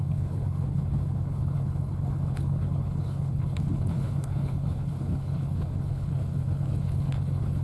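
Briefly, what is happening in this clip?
Steady low hum of an engine running at idle, with faint scattered clicks of cats eating from plastic trays.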